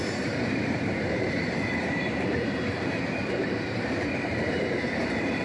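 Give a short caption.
Double-stack intermodal freight cars rolling steadily past a grade crossing. The wheels squeal on and off over a continuous rumble and clack of wheels on rail.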